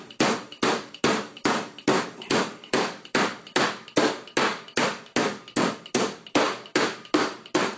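Metal meat-tenderizing hammer pounding a slice of eye of round steak on a plastic cutting board, tenderizing the meat: a steady run of about twenty evenly spaced blows, about two and a half a second, each a sharp smack with a short ring.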